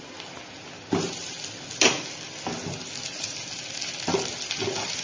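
Stuffed bitter gourd (karela) pieces going into hot oil and masala in a kadhai and starting to sizzle and fry. The sizzle jumps up about a second in, with a few sharp knocks as pieces land in the pan.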